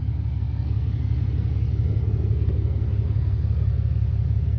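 Steady low rumble of a 6.7-litre Cummins turbo-diesel idling in a Ram 3500 HD pickup.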